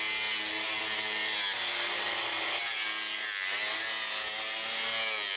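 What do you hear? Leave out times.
Small cordless power tool buzzing as it cuts a grey PVC pipe.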